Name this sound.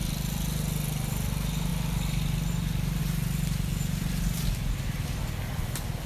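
engine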